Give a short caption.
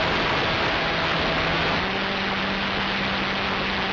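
Radio-controlled flying wing's motor and propeller heard on board in flight: a steady hum under loud rushing wind noise on the microphone.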